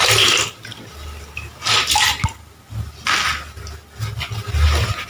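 A wet cloth being squeezed and handled: a few short, faint rustling bursts, with one sharp click about two and a half seconds in.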